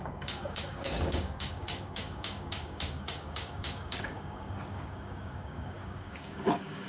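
Gas hob's spark igniter clicking in a quick even run, about three or four clicks a second for nearly four seconds, then stopping. A single knock follows a few seconds later.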